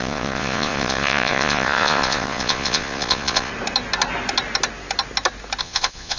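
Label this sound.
clock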